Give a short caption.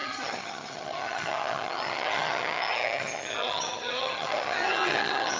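Basketball game in an echoing gym: the ball bouncing on the hardwood floor over a steady mix of people shouting and calling out.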